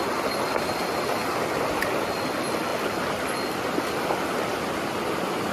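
Shallow mountain stream running over rocks: a steady wash of water, with a single sharp click about half a second in.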